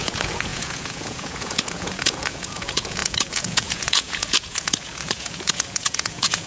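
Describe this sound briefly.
Wood fire crackling with frequent sharp pops, mixed with the dull knocks of a wooden pestle pounding chillies and garlic in a coconut-shell bowl.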